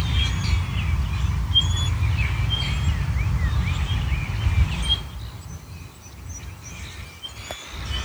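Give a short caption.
Songbirds chirping and calling in many short, quick notes over a low steady rumble.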